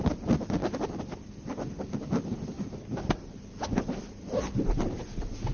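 Scrabbling and rustling on a fabric couch and its cushions, as ferrets play and a hand moves among the cushions: many quick, irregular scratches and clicks.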